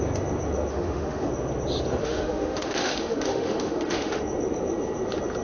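Water-filled plastic fish-shipping bags rustling and crinkling as a hand sorts through them in a styrofoam shipping box, with a few short clicks over a steady background hiss.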